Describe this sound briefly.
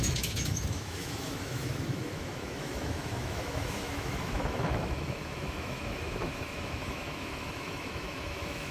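Motor scooter being ridden at steady speed along a street: engine and road noise with a thin, steady high whine that sags a little in pitch now and then.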